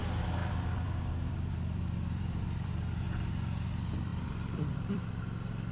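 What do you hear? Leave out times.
Riding lawn mower's engine running steadily.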